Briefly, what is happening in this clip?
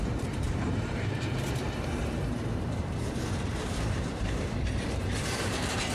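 Double-stack intermodal well cars rolling past on steel rails: a steady, loud rumble of wheels and car bodies, with brief faint wheel squeals now and then.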